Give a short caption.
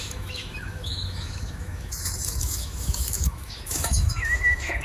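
Small birds chirping and whistling short calls in woodland, over rustling and a few knocks as dry sticks are pushed into a wood stove.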